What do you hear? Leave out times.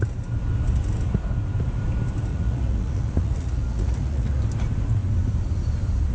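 Car cabin at freeway speed: a steady low rumble of engine and road noise.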